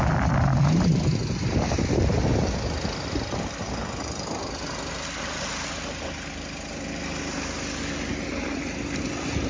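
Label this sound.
wind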